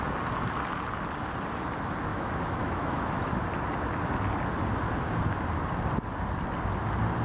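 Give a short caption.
Road traffic on a multi-lane city road: the steady rush of cars passing.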